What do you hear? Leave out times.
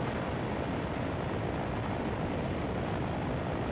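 Helicopter engine and rotor noise heard from on board while the aircraft hovers, loud and steady.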